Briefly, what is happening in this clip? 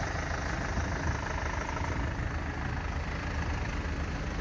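BMW car engine idling steadily while it warms up from a cold start in freezing weather.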